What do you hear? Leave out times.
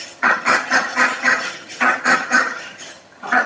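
A flock of domestic ducks quacking, many short calls in quick runs.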